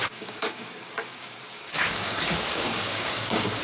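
A few sharp light clicks over a faint frying hiss from butter and onion cooking in a pot. The hiss cuts out almost completely from just after the start until about two seconds in.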